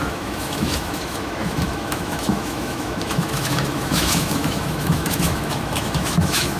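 Six-week-old puppies moving and playing on wood-chip bedding: a patter of small paws with scattered clicks and rustles, and a few louder sharp knocks, one about two seconds in and two close together near the end.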